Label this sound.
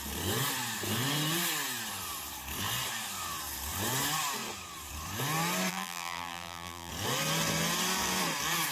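chainsaw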